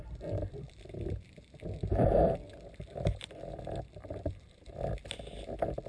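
Muffled underwater noise through a speargun-mounted camera housing: irregular swishes and scattered knocks as the gun is handled and the diver moves, with one louder surge about one and a half seconds in.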